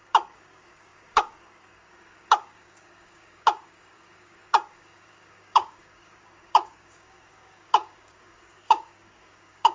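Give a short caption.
Recorded fowl lure call played back through a bird-trapping amplifier's loudspeaker.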